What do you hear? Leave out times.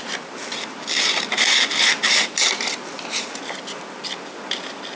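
Scissors snipping through paper in short clusters of cuts as a letter is cut out. The cuts come in bunches.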